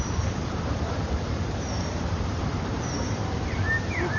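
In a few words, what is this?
thrush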